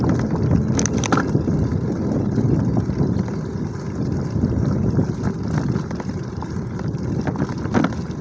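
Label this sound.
wind noise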